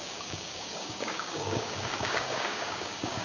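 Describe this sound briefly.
Water splashing and lapping as a polar bear swims and pushes a floating blue plastic toy, over a steady rush of water.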